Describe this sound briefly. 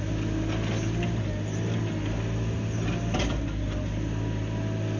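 Caterpillar mini excavator's diesel engine running steadily under load, with a slightly wavering hydraulic whine, while the bucket digs out a tree stump. Scattered knocks and scrapes of the bucket in dirt and roots.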